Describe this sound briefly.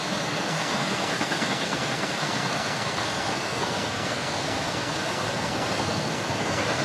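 Freight train cars, intermodal flatcars and double-stack container cars, rolling past: a steady, loud noise of steel wheels on the rails.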